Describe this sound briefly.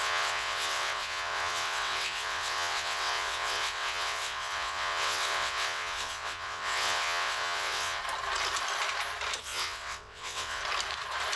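9mm brass cartridge cases clinking and clattering steadily as a headstamp sorting machine feeds them and drops them into its bins, with a few brief lulls.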